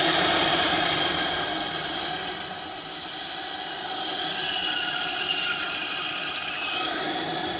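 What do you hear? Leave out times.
Dark intro soundscape.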